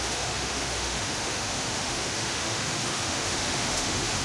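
Steady, even rush of heavy rain and running floodwater.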